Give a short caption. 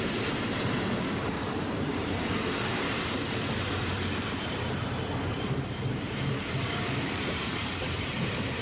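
KiHa 183 series diesel express train 'A-So-Boy!' pulling into a station: its engines and wheels run past close by as it brakes to a stop.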